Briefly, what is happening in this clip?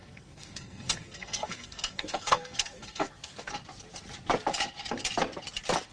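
Irregular clatter of metal dishes and utensils: many sharp knocks and clinks in uneven succession, some with a short ringing tone.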